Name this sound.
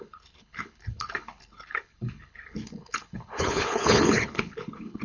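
person eating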